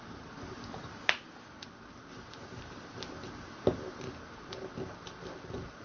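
Small screwdriver turning a tiny screw into black plastic model-kit suspension parts: quiet handling with scattered light clicks, two sharper clicks about a second in and about three and a half seconds in.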